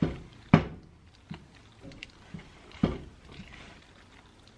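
Silicone spatula stirring wet carrot cake batter in a glass bowl: soft squishing and scraping, with three sharp knocks in the first three seconds, the loudest a little under a second in.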